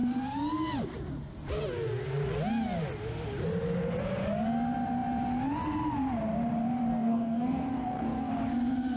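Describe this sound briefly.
FPV quadcopter's motors and propellers whining, recorded on board, the pitch rising and falling with the throttle.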